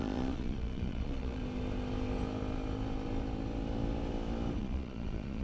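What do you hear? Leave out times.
Bajaj Pulsar RS 200's single-cylinder engine pulling hard under acceleration, its pitch climbing steadily.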